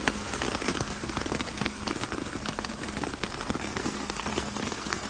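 Heavy rain falling on a tarp overhead, a steady dense patter of many drops.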